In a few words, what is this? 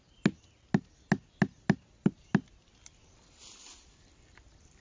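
chopping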